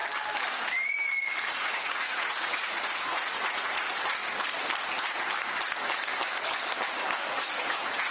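Audience applauding steadily, dense clapping from many hands. A brief high tone rises briefly about half a second in.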